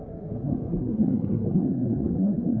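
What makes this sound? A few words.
underwater ambience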